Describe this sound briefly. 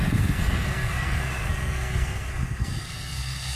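New Holland TD95D tractor's diesel engine running steadily under load while pulling a 44-disc Tatú offset harrow through soil.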